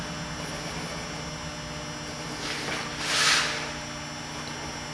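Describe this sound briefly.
Steady low hum over a haze of background noise.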